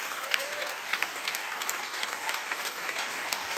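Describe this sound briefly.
Audience applauding.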